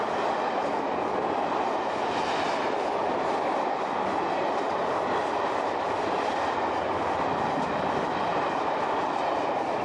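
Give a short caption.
Express passenger coaches rushing past at speed, their wheels running on the rails in a loud, steady rush.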